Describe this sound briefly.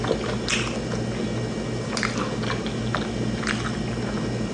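Soft chewing and mouth clicks from eating pizza.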